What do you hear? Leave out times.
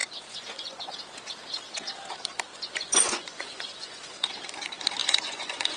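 Scattered metal clicks and knocks from a tool holder being handled and fitted on a lathe's quick-change tool post, with a few sharper clanks, over gloves and clothing rustling.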